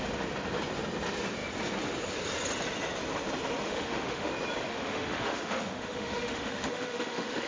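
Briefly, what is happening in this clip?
Freight train's covered hoppers and tank cars rolling past close by: a steady rumble of steel wheels on rail with clickety-clack over the rail joints.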